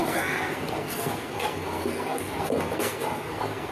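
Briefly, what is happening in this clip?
Cardboard box and paper packaging being handled: scattered light taps and rubs as the flaps are lifted and folded.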